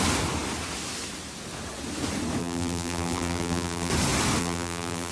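Ocean surf breaking and washing up onto a sandy beach, the foam rushing in and draining back.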